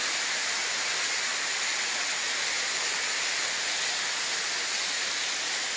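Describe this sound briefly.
A waterfall cascading down a rock face. It makes a steady, even rush of falling water.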